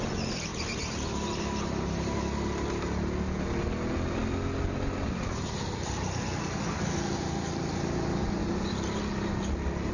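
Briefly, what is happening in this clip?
Onboard sound of a rental go-kart running flat out on an indoor track. Its motor note rises and falls steadily with speed through the corners, with short rattles and clicks from the chassis.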